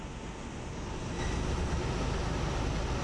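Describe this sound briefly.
Steady low rumble of boat engines under a rush of water and wind.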